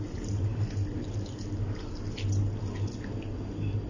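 Thin stream of sauce poured into an aluminium pot, trickling and dripping onto fried vegetables, with faint scattered drips over a low steady hum.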